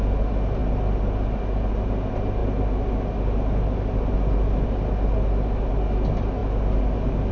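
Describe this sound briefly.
Steady running noise of a Yamagata Shinkansen Tsubasa train heard from inside the passenger car: a low rumble under an even hiss, with a few faint clicks.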